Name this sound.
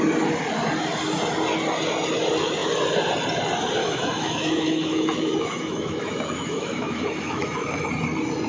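bulldozer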